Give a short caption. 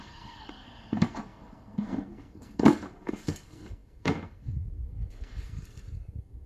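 DeWalt DCV580N cordless wet/dry vacuum: clicks and knocks as the unit and its hose are handled.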